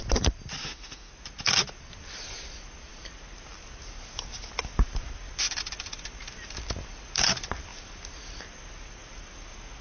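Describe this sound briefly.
A DSLR camera being handled and fired close to the microphone.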